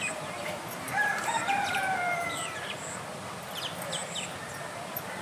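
A rooster crowing once, a single long call starting about half a second in, faint and slightly falling in pitch, with scattered short high bird chirps around it.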